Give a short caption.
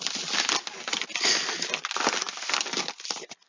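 A kraft mailer envelope being torn open by hand.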